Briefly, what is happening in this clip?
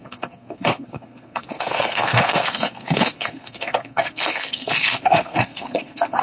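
Plastic wrapping being crinkled and torn off a trading-card box as the cardboard box is handled and opened. A few sharp clicks come first.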